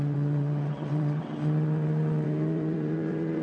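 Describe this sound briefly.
Engine of a car lapping a race circuit, heard onboard. It climbs slowly in pitch under acceleration, and the pitch drops sharply half a dozen times at gear changes and lifts for corners.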